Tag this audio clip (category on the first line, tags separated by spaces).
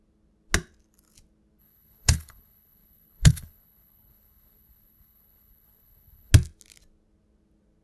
Sound effects > Objects / House appliances
punch stab slice